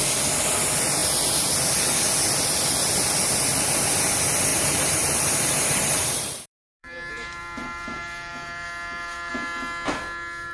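A jet of water spraying onto a car's rear side panel, a loud steady hiss that cuts off about six and a half seconds in. Then an electric hair clipper buzzes steadily and more quietly at a man's head, with one short tap about nine and a half seconds in.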